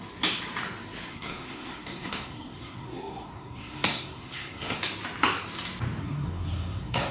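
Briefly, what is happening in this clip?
Scattered knocks and clicks of tools and small parts being handled during an electric fan repair, about nine in all at irregular gaps.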